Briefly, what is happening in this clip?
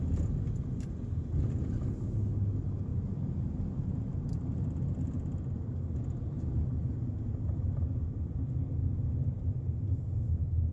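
Car engine and road noise heard from inside the cabin while driving: a steady low rumble, with the engine note rising and falling several times as the car speeds up and slows.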